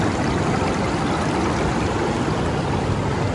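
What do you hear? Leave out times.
Creek water flowing in a steady rush.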